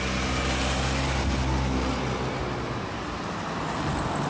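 Cars driving past close by: engine hum and tyre noise swell to a peak about one and a half seconds in and fade, then a second car, a silver hatchback, passes near the end.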